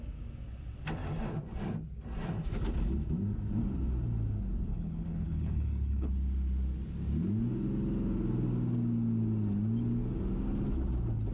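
Jaguar XJS race car's engine heard from inside the cabin, running at a steady idle and then revving up as the car pulls away about seven seconds in, the pitch rising and falling with the throttle.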